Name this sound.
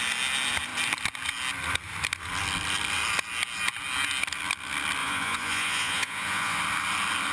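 dirt bike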